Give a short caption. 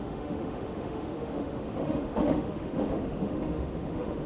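Berlin U-Bahn F79 train standing at an underground platform, its onboard equipment giving a steady hum over a low rumble that echoes in the station.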